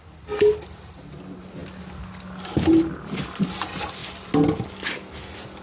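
Three short, sharp knocks, about 0.4, 2.7 and 4.3 seconds in, each with a brief low ring after it.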